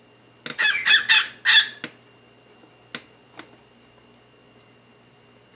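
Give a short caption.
Cockatiel calling from inside a cardboard box: repeated groups of three to five quick, sharp, loud chirps.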